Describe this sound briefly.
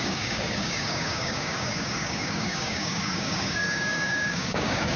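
Gas cylinders exploding in a vehicle fire.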